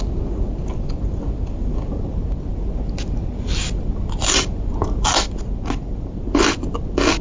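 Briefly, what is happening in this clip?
Crisp crunching bites and chewing of a raw cucumber piece dipped in sambal terasi.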